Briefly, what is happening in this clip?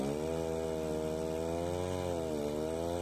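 Large two-stroke chainsaw cutting through the base of a thick teak trunk, running at high revs throughout.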